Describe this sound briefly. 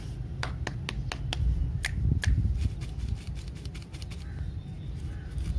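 Wrapped lollipops being handled.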